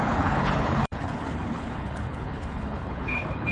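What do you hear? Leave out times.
Steady mechanical rumble and hiss as a car vending machine's delivery platform brings a car out of its glass bay.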